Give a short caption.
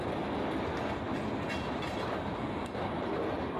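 Boxcars of a Valdosta Railway freight train rolling past a grade crossing, wheels clicking over the rail joints.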